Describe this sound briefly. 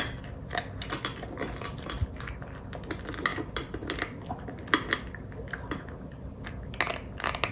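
A cat crunching dry kibble from a stainless steel bowl.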